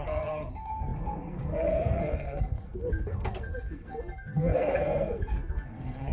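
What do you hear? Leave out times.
Young goats and lambs bleating repeatedly.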